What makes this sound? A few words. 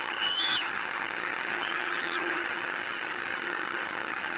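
bald eagle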